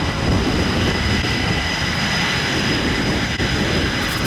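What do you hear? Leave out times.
Carrier flight-deck noise: jet engines running nearby, a steady high whine over a continuous rumbling rush.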